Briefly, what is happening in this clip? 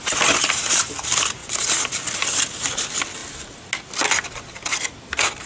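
A sheet of paper being folded, pleated and creased by hand: rapid, crisp crinkling and rustling of the paper, with two short lulls.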